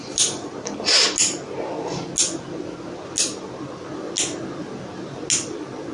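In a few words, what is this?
relay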